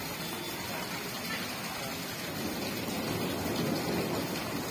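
Torrential rain falling and floodwater running through a waterlogged street, a steady rushing hiss that swells a little in the second half.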